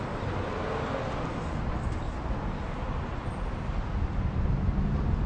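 Steady road traffic noise, mostly a low rumble, with no single sound standing out.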